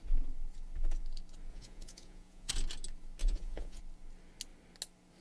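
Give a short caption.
Small plastic Lego pieces clicking as they are snapped together, in scattered sharp clicks.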